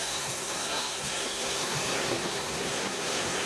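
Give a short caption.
Loud rush and rattle of railway coaches passing close alongside, heard from the open window of a moving train.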